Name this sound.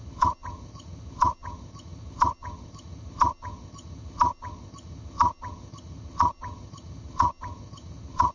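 water drop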